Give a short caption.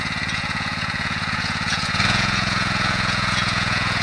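Datsu motor hoe's small engine running under load as its rotary tines till the soil.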